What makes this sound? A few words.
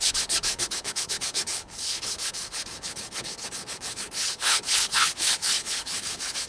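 hand sanding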